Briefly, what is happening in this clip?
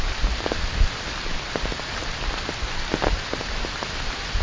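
Steady tropical rain falling on rainforest foliage and a wet gravel path: an even hiss with many single drops hitting close by.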